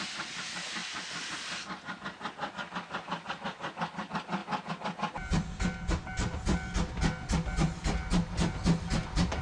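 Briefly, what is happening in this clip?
C12-class steam tank locomotive (C12 66) running with its train.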